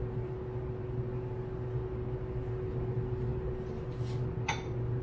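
A steady low hum, with two short clinks near the end as a small ceramic bowl is set down on the counter.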